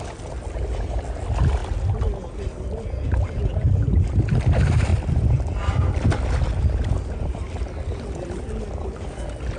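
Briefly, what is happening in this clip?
Water splashing and churning as a hooked fish thrashes at the surface, over a steady low rumble of wind on the microphone.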